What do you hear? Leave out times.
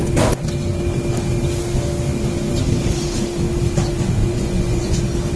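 Steady machine hum with a constant tone and low rumble, with a few light clicks from small brake wheel-cylinder parts being handled.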